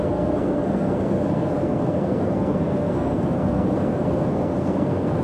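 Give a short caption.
A boat's engine running steadily, heard from on board: a constant low drone with a steady hum and no break.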